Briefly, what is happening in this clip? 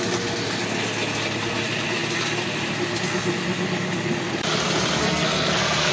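John Deere tractor's diesel engine running steadily under load while its rear-mounted rotavator churns wet, muddy soil, with a dense rattle of clicks mixed into the engine noise.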